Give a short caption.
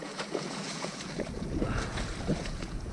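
Splashing water as a hooked traíra thrashes at the surface on the line.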